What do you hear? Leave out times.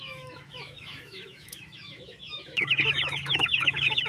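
A crowded flock of chickens, hens and young birds, clucking and peeping.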